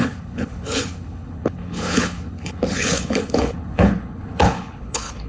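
Plastic food storage containers handled on a wooden board: a string of light knocks and rubbing as they are set down and slid into place. The two loudest knocks come about four and four and a half seconds in.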